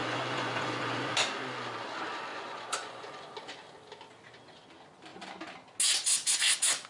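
Milling machine spindle running down, its low hum stopping about one and a half seconds in, with a couple of sharp clicks. Near the end comes a quick run of short, loud hissing blasts from a compressed-air blow gun clearing aluminum chips from the cut.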